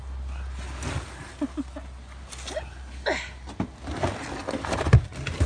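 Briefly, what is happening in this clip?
Scuffling, scraping and knocking as someone crawls about and handles plastic storage totes in a cramped crawlspace.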